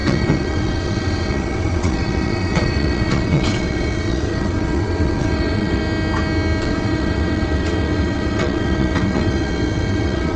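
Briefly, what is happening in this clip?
Steady hum of running machinery with several held tones.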